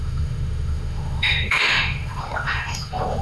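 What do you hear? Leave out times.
Tomato sauce in a pot on the stove.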